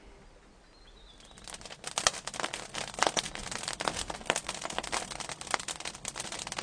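A small fire, just lit with a match, catching and crackling. The crackles begin about one and a half seconds in and come thick and fast, irregular sharp pops that grow louder as it takes hold.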